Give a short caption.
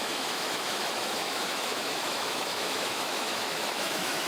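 Shallow, rocky river running over stones: a steady rush of flowing water.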